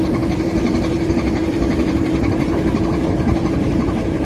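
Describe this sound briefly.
A large engine running steadily.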